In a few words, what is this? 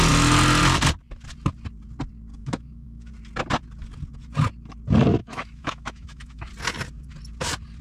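cordless drill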